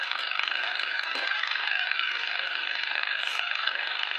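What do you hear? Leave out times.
Transceiver receiving on upper sideband in the 11-metre band, giving a steady hiss of band noise.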